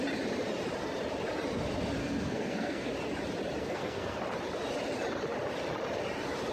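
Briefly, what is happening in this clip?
Intermodal freight train of truck trailers on flatcars passing close at about 70 mph: a steady rush of steel wheels on rail and wind off the cars, with clickety-clack over rail joints and a few heavier low knocks.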